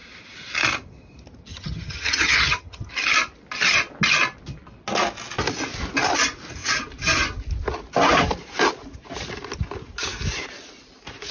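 A trowel scraping wet cement mortar off a board and onto masonry, in a string of irregular rubbing scrapes and light clinks.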